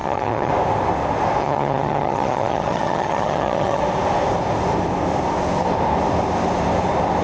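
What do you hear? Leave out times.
Interior running noise of an SMRT C151 metro train travelling through a tunnel: a loud, steady roar of wheels on rail and running gear.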